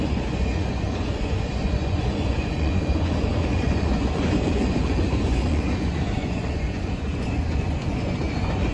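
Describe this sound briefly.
A freight train's cars rolling past close by, with a steady rumble of steel wheels on rail and rhythmic clacking over rail joints. Light wheel squeal rises and fades.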